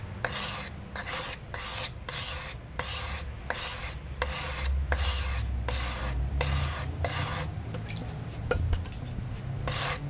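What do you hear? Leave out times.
Kitchen knife blade stroked back and forth across a cheap, water-wetted sharpening stone.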